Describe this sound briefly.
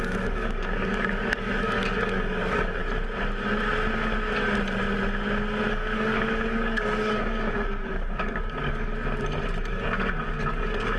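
Mitsubishi Sigma production sedan's engine running hard under race load, heard through the car's own rear-facing onboard camera over wind and tyre noise.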